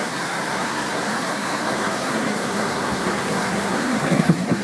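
Foam-concrete mixing plant running: a steady rushing machine noise, with a faint hum joining about halfway and a few brief louder knocks near the end.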